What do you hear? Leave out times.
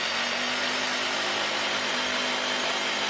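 DT1-14 rock drilling rig drilling into a rock face, its drill running loud and steady without a break.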